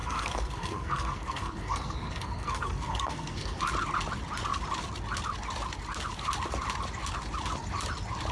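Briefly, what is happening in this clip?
Thin cable jump rope whirring through the air in repeated side swings and crossovers, a rhythmic pulsing whir, with a few sharp clicks of the rope.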